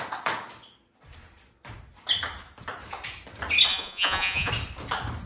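A table tennis rally: the ball clicks repeatedly off bats and table in quick exchanges, with a short pause about half a second in. Rubber-soled shoes squeak on the floor, and there are heavier footwork thumps in the second half.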